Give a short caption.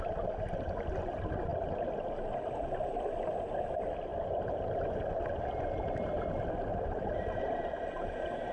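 Underwater sound heard through a camera's waterproof housing: a steady, muffled rush of water, with scuba divers' exhaled bubbles gurgling up at times.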